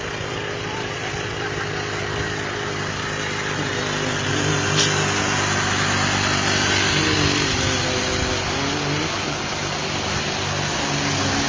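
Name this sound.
vehicle engine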